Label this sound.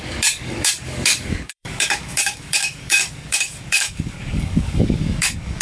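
hammer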